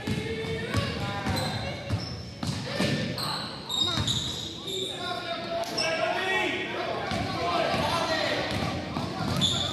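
A basketball being dribbled on a hardwood gym floor, bouncing repeatedly among scattered knocks from play on the court.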